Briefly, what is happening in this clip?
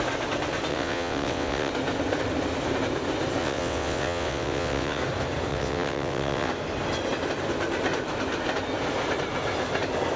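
Double-stack intermodal freight cars rolling past: a steady rumble of steel wheels on rail, with rapid clickety-clack as the wheels cross the rail joints.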